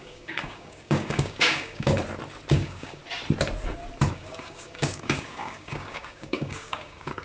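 Hands knocking back risen pizza dough in a plastic bowl: irregular wet slaps and squelches of the dough against the bowl, the loudest a run of sharp slaps about one to two seconds in.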